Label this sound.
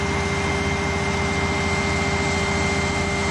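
crane engine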